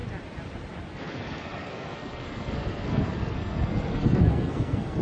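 Wind buffeting the microphone over the wash of surf breaking on rocks below, the gusts growing stronger in the second half.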